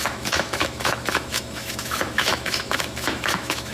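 Tarot deck being shuffled between the hands: a quick, irregular run of soft card snaps and slaps, about three a second.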